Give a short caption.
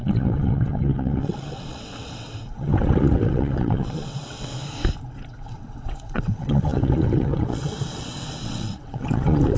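Scuba diver breathing through a regulator underwater: a hissing inhale with a faint whistle.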